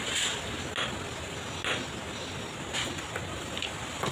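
Sharp, irregular taps, about six of them with the loudest just under two seconds in, as a flat river stone is tapped into fresh mortar with the end of a tool handle to bed it.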